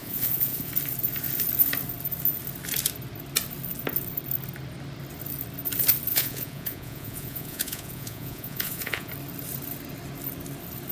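Tangled metal chain necklaces and bead strands jingling and clinking as they are handled and pulled apart, in irregular clusters of small clicks.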